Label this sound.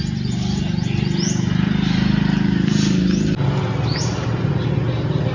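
motorcycle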